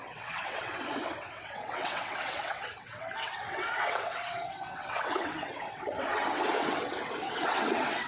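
Water sloshing and splashing as a person wades through a muddy creek, in surges with his strides.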